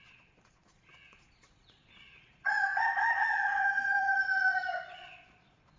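Young Aseel roosters: a few soft clucks, then about two and a half seconds in one crows loudly, a single long, even call of a bit over two seconds that drops at the end.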